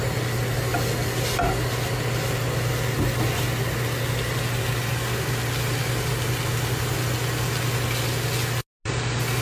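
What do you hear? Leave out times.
A silicone spatula stirring and turning shredded chicken and onion filling in a nonstick frying pan, over a steady low sizzle and hum, with a few sharp knocks of the spatula against the pan.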